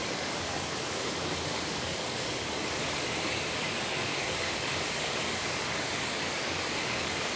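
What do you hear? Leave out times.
Loud, steady rush of fast-flowing stream water.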